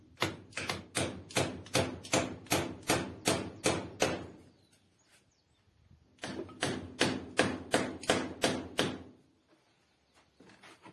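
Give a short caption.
Hammer blows fixing a small wooden bracket onto a wooden post: two taps.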